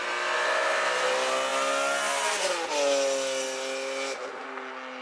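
BMW E46 M3's naturally aspirated 3.2-litre S54 inline-six, fitted with a Borla exhaust, accelerating hard. The pitch climbs, drops sharply with an upshift a little under three seconds in, climbs again, then the throttle lifts about four and a half seconds in.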